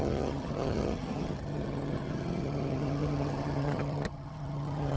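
Motorcycle engines pulling under acceleration along a road, their note climbing and then holding, with wind rushing on the helmet microphone. About four seconds in there is a short break in the engine note with a click, then it pulls again.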